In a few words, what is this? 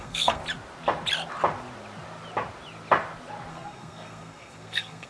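hen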